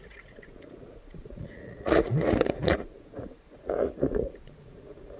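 Muffled underwater rumbling and scraping picked up through a camera housing on a speargun, with irregular louder bursts about one and a half seconds in and again about three and a half seconds in.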